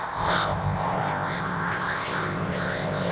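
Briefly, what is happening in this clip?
Military field audio.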